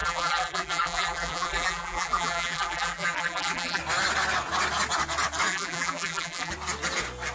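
A flock of domestic ducks in a pen quacking continually, many short calls overlapping.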